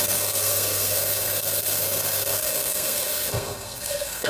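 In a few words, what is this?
water tap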